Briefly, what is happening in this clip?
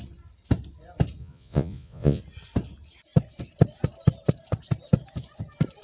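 Wooden pestle pounding soaked rice into flour in a mortar.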